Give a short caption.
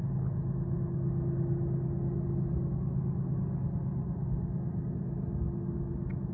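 Lead GE ES44ACH diesel locomotives working hard as they haul a loaded coal train up a steep grade, a steady low drone with a hum.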